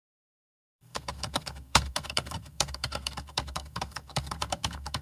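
A rapid, irregular run of sharp clicks over a low steady hum, starting about a second in after dead silence.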